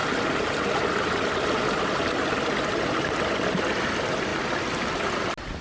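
Small forest stream running over rocks, a steady rush of water that cuts off abruptly shortly before the end.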